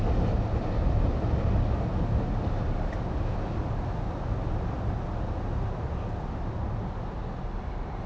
Berlin, Gleisdreieck, Westpark
Gleisdreieck Berlin, the area is under massive reorganisation, from an industrial wasteland to a recreation area.
saturday ambience, recording the air (and testing new mics)